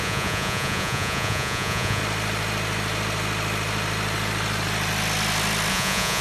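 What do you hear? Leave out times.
John Deere 410 backhoe's engine idling steadily, run to charge the battery and loosen up after sitting unused.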